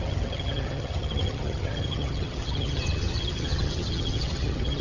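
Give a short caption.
Outdoor nature ambience.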